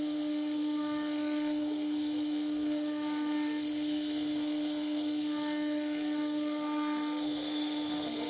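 CNC router spindle running at speed while its bit carves a relief pattern into a wooden door panel: a steady high whine, with fainter higher tones coming and going as the head moves.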